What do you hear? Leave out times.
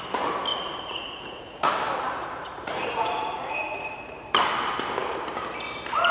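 Badminton rackets striking the shuttlecock over and over in a doubles rally, each hit sharp and echoing through the hall, along with short squeaks of court shoes on the floor.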